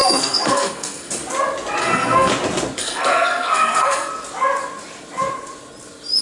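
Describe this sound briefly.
A dog barking, yipping and whining in a long run of short calls, with high whining cries among them.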